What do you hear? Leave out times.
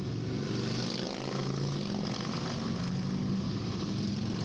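A long convoy of motorcycles riding past one after another, their engines blending into a continuous loud rumble that echoes inside a road tunnel.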